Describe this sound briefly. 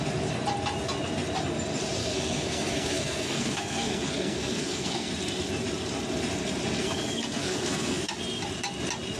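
Chopped onions frying in oil on a large flat iron griddle, a steady sizzle, with a metal spatula clicking and scraping against the iron plate.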